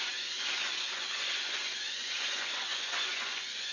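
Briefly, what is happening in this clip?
Tamiya Mini 4WD car running laps on a plastic track: a steady high whir from its small electric motor and gears, powered by cheap 700 mAh rechargeable AA cells.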